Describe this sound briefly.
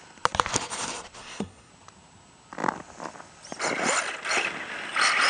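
1/10-scale RC Ford F-150 Raptor truck with a Traxxas VXL brushless motor driving on packed snow. Its motor whine rises and falls in pitch with the throttle, mixed with tyre noise.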